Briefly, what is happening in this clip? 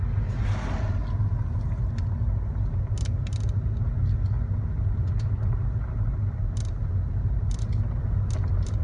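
A car driving along an unpaved dirt road: a steady low rumble of engine and tyres.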